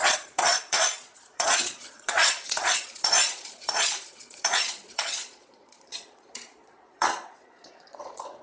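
Steel ladle scraping and knocking against a steel kadai and the rim of a steel bowl as fried tempering is emptied into idli batter: a quick run of metallic clinks and scrapes, thinning out, with one loud knock about seven seconds in. Near the end only faint mixing sounds.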